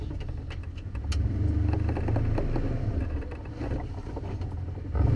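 Off-road vehicle engine running at low speed, with scattered knocks and rattles as the vehicle jolts along a rough trail. Near the end the engine revs up and gets louder.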